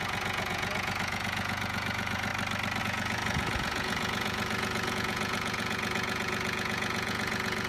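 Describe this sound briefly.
Yanmar F-180 tractor's three-cylinder diesel engine running steadily, heard close up in the engine bay.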